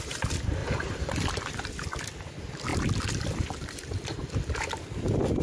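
Hands churning and squeezing soaked, crumbled pieces in a tub of muddy water: uneven sloshing with small splashes and drips, and a louder slosh about five seconds in.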